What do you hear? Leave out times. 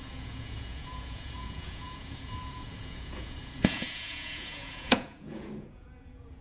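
Piston liquid-filling machine cycling as it doses soap into plastic bottles. A click, a long stretch of steady running noise.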